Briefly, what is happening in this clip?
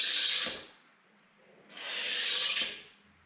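Hand file drawn along the edge of a laminated board.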